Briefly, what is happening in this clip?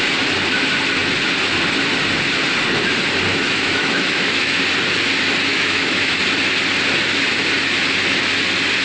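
A CNC machining centre running with flood coolant: a steady hiss of coolant spraying over the workpiece, with a faint hum from the machine beneath.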